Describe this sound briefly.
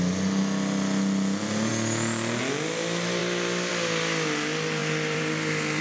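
Super stock pulling tractor's engine running at the starting line.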